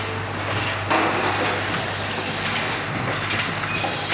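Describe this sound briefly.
Automatic cap-and-insert assembly machine running, with a vibratory bowl feeder, conveyor and indexing turntable: a steady low hum under a continuous clatter of parts.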